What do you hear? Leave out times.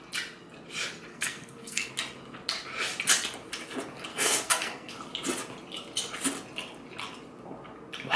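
Close-up wet mouth sounds of someone eating chicken tail with his hands: chewing, lip smacking and sucking meat off the bone, heard as a string of short, irregular wet smacks and clicks.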